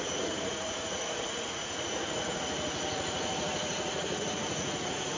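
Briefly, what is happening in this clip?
Black howler monkeys howling.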